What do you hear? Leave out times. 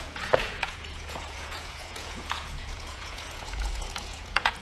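Backgammon checkers clacking as they are picked up and set down on a wooden board, with dice rolling and knocking.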